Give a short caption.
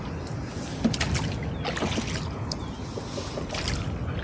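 Rowing a flat-bottomed wooden rowboat.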